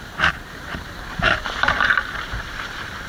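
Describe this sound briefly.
Skis sliding over packed snow.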